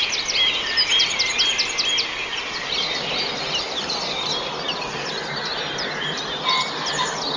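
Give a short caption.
Several birds singing together at sunrise, a dawn chorus: repeated high chirping notes.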